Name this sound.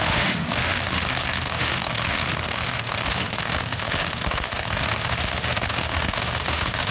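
dragster engine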